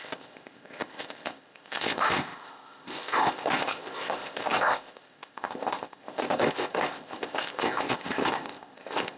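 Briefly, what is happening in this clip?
A cardboard toy box being opened and unpacked by hand, its flaps and inner tray pulled out. The sound is irregular rustling and clicking of cardboard, in short bursts with brief pauses.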